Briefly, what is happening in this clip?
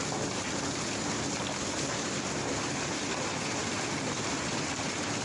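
Continuous clatter of river cobbles and gravel sliding down a pile in a cargo boat's hold during unloading, over a steady machine hum.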